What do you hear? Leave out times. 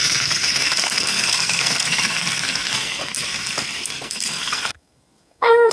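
Battery-powered toy train engines (Thomas and Percy) running along the track.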